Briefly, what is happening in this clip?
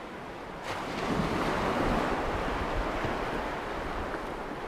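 Ocean surf: waves breaking and washing in.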